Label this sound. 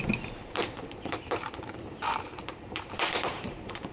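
coffee grinder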